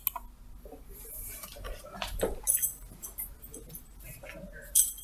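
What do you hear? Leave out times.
A computer mouse clicking, among other light, irregular clicks and small knocks.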